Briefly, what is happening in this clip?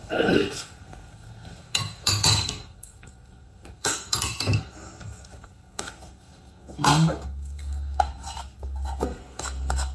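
A metal spoon clinking and scraping against a plate as food is scooped up, in a string of short, irregular clicks and knocks.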